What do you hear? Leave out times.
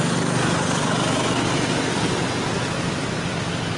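A motor vehicle's engine running with road traffic noise.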